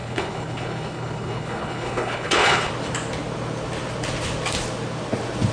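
Plastic air purifier housing being handled as its perforated outer shell is pulled off the filter: a few light clicks and one loud plastic clack about two and a half seconds in, over a low steady hum.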